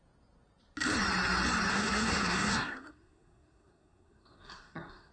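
A cinewhoop FPV drone's small electric motors and propellers whir for about two seconds, starting suddenly and then winding down, while the drone stays on the floor. Two faint soft knocks follow near the end.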